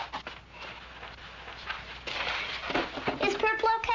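A young girl's high voice asking a question near the end, after a few soft clicks and a short noise.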